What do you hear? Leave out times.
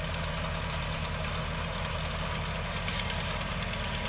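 Ford 500 tractor engine running steadily with an even, rapid firing beat as it pulls up a trailer's loading ramp.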